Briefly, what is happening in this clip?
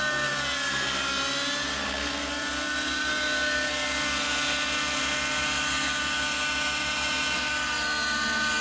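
Radio-controlled aerobatic helicopters flying 3D manoeuvres, their engines and rotors whining steadily, the pitch swinging up and down as they change speed and attitude.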